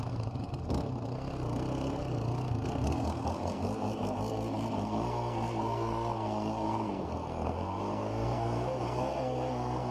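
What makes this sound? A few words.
ATV engine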